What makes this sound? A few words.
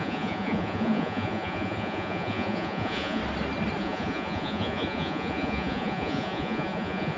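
ambient noise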